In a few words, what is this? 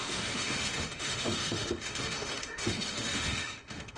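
scrap handling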